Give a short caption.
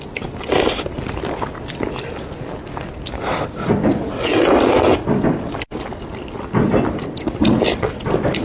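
Close-miked eating of sweet potato glass noodles in hot and sour soup: several loud wet slurps as noodles are sucked up.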